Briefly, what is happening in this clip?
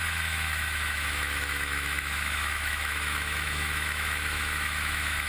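Paramotor engine and propeller running steadily in flight.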